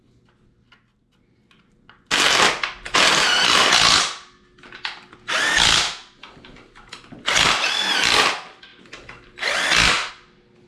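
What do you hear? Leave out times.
DeWalt cordless drivers running in about four bursts.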